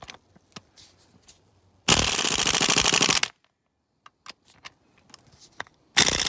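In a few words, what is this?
impact wrench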